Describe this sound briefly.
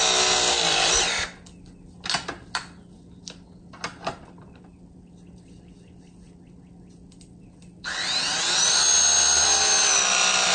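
Milwaukee M18 Force Logic cordless press tool crimping copper press fittings.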